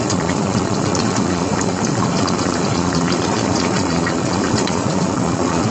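Thick beef-trotter stew (nehari) simmering in a frying pan, a faint steady bubbling hiss with many small scattered pops and clicks as a spatula stirs through it.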